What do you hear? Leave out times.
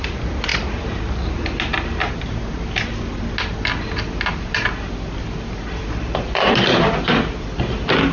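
Hands handling a laptop's plastic casing and small parts on a desk: scattered clicks, taps and knocks.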